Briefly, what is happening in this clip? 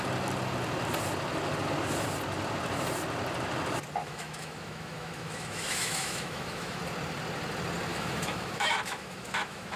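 Tow truck engines running steadily.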